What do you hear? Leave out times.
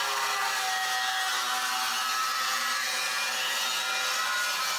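Handheld angle grinder cutting through truck-body sheet metal, running in several stretches broken by short stops, its motor whine climbing back up to speed each time it restarts.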